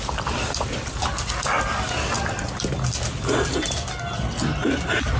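German shorthaired pointer puppies lapping from a stainless steel bowl, with many quick wet clicks of tongues and muzzles. A couple of brief puppy vocal sounds come about three and four and a half seconds in.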